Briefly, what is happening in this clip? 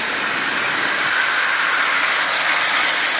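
Marx tinplate toy train running around three-rail track: a Commodore Vanderbilt locomotive with a Marx double-reduction 400 electric motor pulling 16 Marx cars, a steady rumble of motor and wheels on the tin rails.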